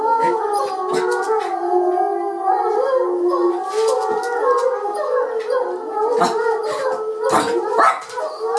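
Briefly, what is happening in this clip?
A pack of wolves howling together in a continuous, overlapping chorus from a television.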